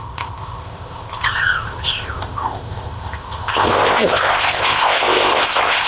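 A hooked crucian carp splashing and thrashing at the water surface as it is drawn in, starting about three and a half seconds in after a quiet spell.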